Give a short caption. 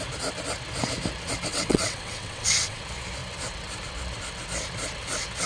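Pencil sketching on paper: faint, short scratching strokes.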